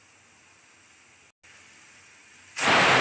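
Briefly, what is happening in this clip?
Aluminium stovetop pressure cooker on a gas burner hissing steadily with steam.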